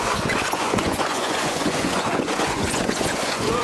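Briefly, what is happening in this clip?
A sled sliding over snow makes a steady, loud scraping hiss, mixed with wind buffeting the microphone.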